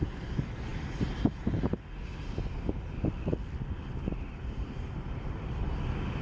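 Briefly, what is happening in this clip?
Sikorsky S-76D helicopter running on the ground with its rotor turning: a steady turbine-and-rotor noise.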